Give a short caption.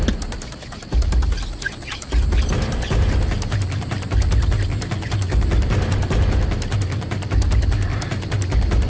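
Hand drill for friction fire.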